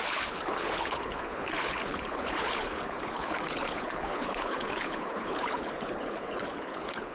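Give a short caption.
Shallow river water rushing and burbling over a rocky riffle close by, with frequent brief splashes.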